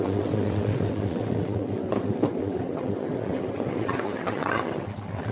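Passenger ship's onboard ambience: a steady wind-and-sea rush over a low, even engine hum, with a few light knocks and clatters around the middle and toward the end.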